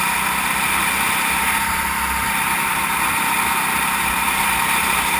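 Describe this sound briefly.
Go-kart engine running on a lap, its pitch rising and falling with the throttle. A few short thumps.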